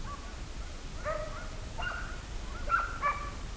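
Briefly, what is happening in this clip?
Hunting dogs baying on a wild boar.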